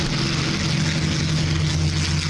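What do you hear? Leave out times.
Supermarine Spitfires taking off one after another, their V12 piston engines at full power.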